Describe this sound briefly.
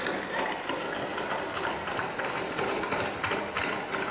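A continuous dense clatter of many small clicks and knocks, mechanical-sounding, with no clear pitch.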